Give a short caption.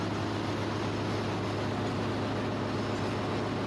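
Loud, steady machinery noise of a ship's engine room, a low hum under a broad noise.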